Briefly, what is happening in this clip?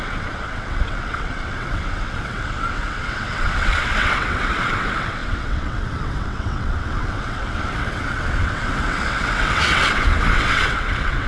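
Breaking surf heard from right in the water.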